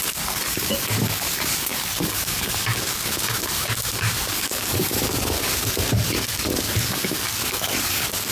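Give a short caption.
Food sizzling on a tabletop grill plate, a steady hiss broken by many short crackles and clicks from the food being handled and eaten.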